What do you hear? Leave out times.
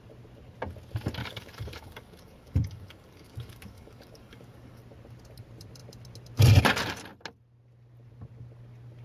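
Freezer ice maker harvesting.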